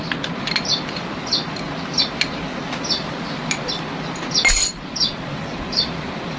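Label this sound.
animal chirping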